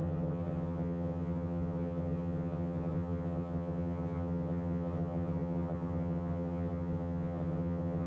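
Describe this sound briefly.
Steady cabin drone of an Airbus A319 in flight, heard from inside the cabin: its IAE V2500 turbofan engines and the airflow past the fuselage, with a low hum and a fainter higher hum held constant.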